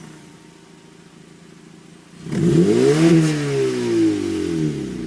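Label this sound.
car exhaust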